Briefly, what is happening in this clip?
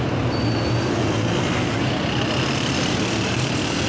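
Busy city road traffic.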